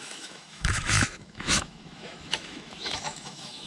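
A few close handling knocks and rustles from fishing gear, with sharp clicks about one second and two and a half seconds in.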